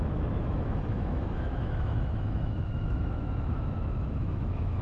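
Steady road and wind noise from a vehicle driving along an uneven road, with a faint whine slowly falling in pitch.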